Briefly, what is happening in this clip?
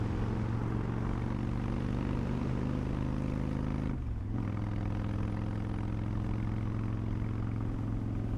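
Kawasaki Vulcan 1500 Classic's V-twin engine running steadily at cruising speed, heard from the rider's helmet with a rush of wind and road noise.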